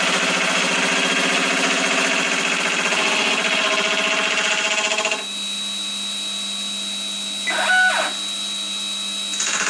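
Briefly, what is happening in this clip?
Motor-driven milling spindle with a gear cutter running at 900 RPM, cutting teeth in a 7075 aluminium gear blank.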